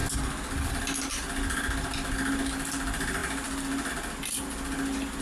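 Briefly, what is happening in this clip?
Close-up eating sounds of boiled carabao meat eaten by hand: chewing, with a few sharp wet mouth smacks, over a steady low hum.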